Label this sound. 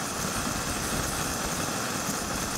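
gas stove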